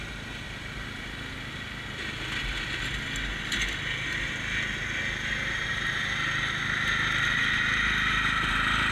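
Riding lawn mower engine running as the mower drives over rough ground, a steady engine drone that grows louder over the last few seconds.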